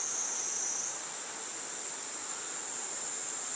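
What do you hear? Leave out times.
Steady high-pitched insect chorus, a dense shrill buzz that holds unbroken throughout.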